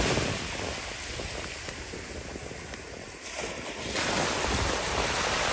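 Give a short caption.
Small waves washing onto a sandy beach, swelling and fading, with wind gusting on the microphone in low rumbles.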